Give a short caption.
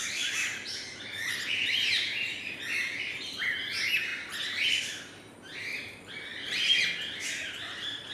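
A flock of caged cockatiels and other small parrots calling all at once: a dense, unbroken chatter of overlapping chirps and short calls.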